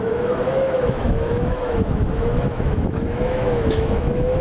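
Wind rumbling on a handheld phone microphone, growing stronger about a second in, with a steady tone underneath that wavers slightly in pitch.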